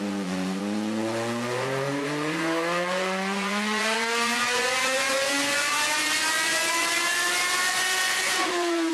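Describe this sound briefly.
Supercharged 998 cc inline-four of a 2020 Kawasaki Z H2 with a free-flowing SP Engineering muffler, run at full throttle on a rolling-road dyno.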